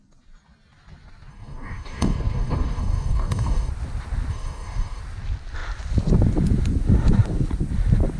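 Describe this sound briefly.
Canada goose honks.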